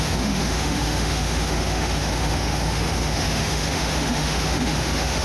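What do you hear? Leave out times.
Water jets from high-pressure hoses spraying and splashing into wet sand to make a slurry, with the steady low drone of the pump engine underneath. The rush of water and the drone run evenly throughout.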